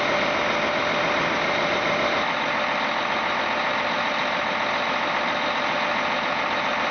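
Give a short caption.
Caterpillar Challenger 95E track tractor running on a factory test rig: loud, steady engine and drivetrain noise.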